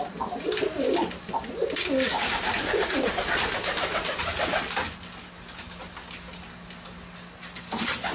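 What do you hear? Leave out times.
Several domestic pigeons cooing, with short low rolling calls repeating over and over. Stretches of rushing noise come and go.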